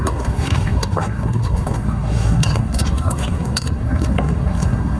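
Metal spoons and forks clinking against glass bowls, with the slurping of rice noodles in thin broth. A steady low rumble runs underneath.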